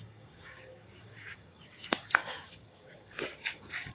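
Evening insect chorus, most likely crickets: a steady, high, pulsing trill. Over it come a few sharp clicks and rustles as leafy plants are handled close by.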